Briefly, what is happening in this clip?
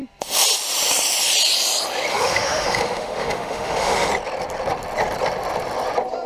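Traxxas E-Revo brushless RC truck driving, heard from its onboard camera: a steady motor whine that wavers in pitch, over rushing noise.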